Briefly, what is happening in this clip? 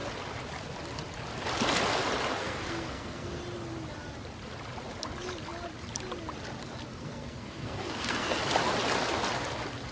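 Small motorboat under way at sea: a low steady engine hum with water rushing along the hull in several swells.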